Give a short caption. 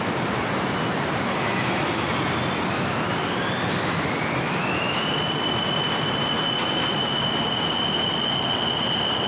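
BTS Skytrain electric train running with a steady rumble.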